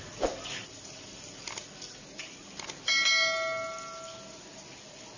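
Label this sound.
metal object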